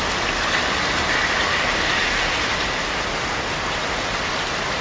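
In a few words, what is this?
rain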